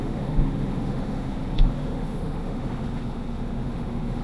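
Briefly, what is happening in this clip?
Vehicle engine and road noise during a drive down a mountain road.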